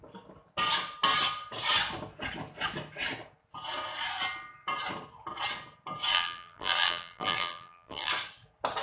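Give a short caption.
Slotted metal spatula and ladle scraping and stirring coconut milk into a thick spice paste in an aluminium wok.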